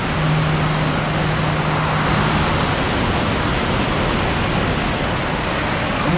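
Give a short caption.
Small liquid-oxygen rocket engine with a swirl injector firing on a test stand: a steady, even rushing noise of the exhaust that holds through the whole burn.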